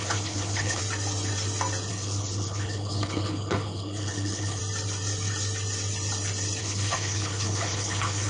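Wire whisk stirring a liquid milk pudding mixture in a stainless steel pot: a soft, steady swishing of liquid with faint taps of the whisk, and one sharp click a little before the middle.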